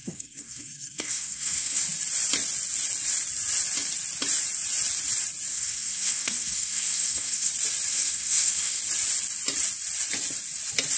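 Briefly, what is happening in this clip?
Thin wonton egg noodles sizzling in a little oil in a non-stick wok, stirred and tossed with a wooden spatula: a steady high hiss with frequent light scrapes and taps of the spatula on the pan.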